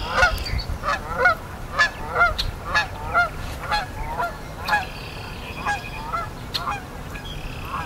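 A flock of geese honking as they fly over, many short calls about twice a second, growing sparser and fainter in the second half.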